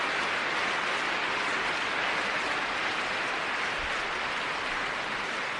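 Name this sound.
applause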